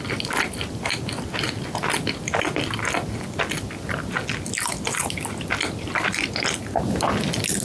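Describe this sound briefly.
Close, crunchy chewing and biting of a flaky, crisp-layered pastry: a dense, irregular run of small sharp crackles.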